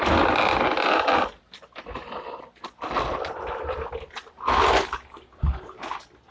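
Scraping and rustling of a plastic toy camper and dolls being handled right against the microphone, in several bursts, with a short knock a little before the end.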